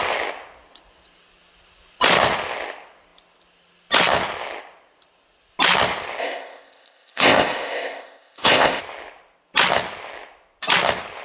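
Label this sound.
pistol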